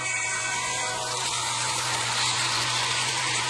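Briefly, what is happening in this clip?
HO-scale model freight train rolling past.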